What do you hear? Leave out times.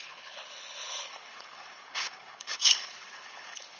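Close-miked eating of Samyang fire noodles and boiled egg.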